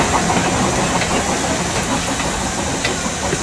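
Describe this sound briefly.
Narrow gauge steam locomotive working, its exhaust beats chuffing over a hiss of steam.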